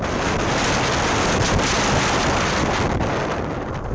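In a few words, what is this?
wind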